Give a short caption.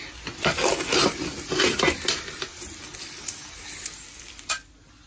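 A utensil scraping and clinking against a cooking pot as cooked biryani rice is dished out into a tray: a run of short scrapes and knocks.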